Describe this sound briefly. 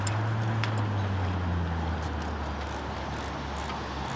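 A low, steady motor hum over a background hiss.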